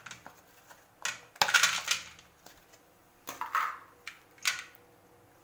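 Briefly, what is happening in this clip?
Thin clear plastic chocolate mould being flexed and twisted, crackling and popping in irregular bursts as the set chocolates come free, with a few sharp clicks of chocolate pieces being set down on a ceramic tray.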